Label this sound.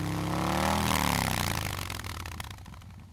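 motorcycle engine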